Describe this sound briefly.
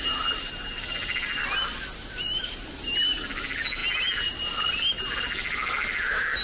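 Evening chorus of birds singing: a steady stream of high whistled notes, short glides and held tones overlapping rattling trills.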